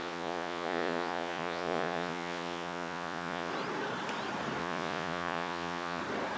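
Steady outdoor riverside ambience: a continuous rushing noise of wind and flowing water, with faint short high chirps now and then.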